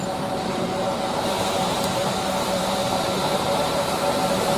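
EF63 electric locomotive rolling slowly: a steady mechanical hum and whir with several held tones from its running machinery, growing gradually louder as it draws near.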